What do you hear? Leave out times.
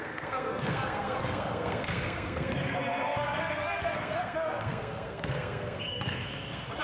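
Basketball game on a wooden indoor court: players' voices calling out over the ball bouncing and other sharp knocks, with the echo of a large sports hall.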